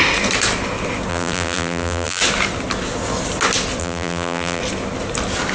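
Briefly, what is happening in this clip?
Thin clear plastic shrink-wrap crinkling as it is torn and peeled off a smartphone box.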